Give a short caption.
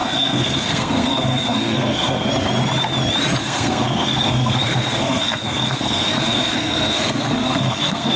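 Electric food processor running with a shredding disc, grating carrot and apple pieces pushed down the feed tube: a loud, steady high-pitched motor whine over a rough grinding hum, the whine wavering slightly as the vegetables load the motor.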